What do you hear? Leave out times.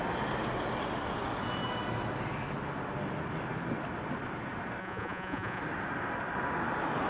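Steady city road traffic.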